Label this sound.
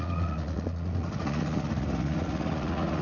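truck engine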